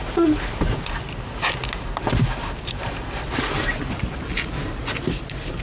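Scattered light taps and ticks at uneven intervals, a dozen or more over a faint steady background: raindrops striking glass.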